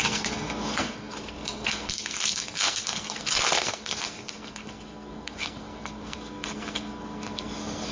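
Foil trading-card pack wrapper crinkling as it is handled and pulled open, among quick clicks of cardboard cards being flicked through one by one. The loudest crinkle comes a little over three seconds in; the second half is quieter, with only scattered ticks.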